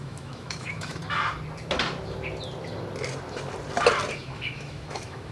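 Fish being washed by hand in a metal basin of water: small splashes and scattered knocks of hands and fish against the bowl, with a sharper knock about three and a half seconds in.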